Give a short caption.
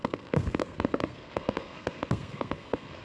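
Fireworks display.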